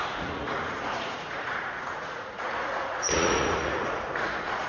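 Table tennis ball clicking against the table and paddles at intervals, over a steady hiss of room noise.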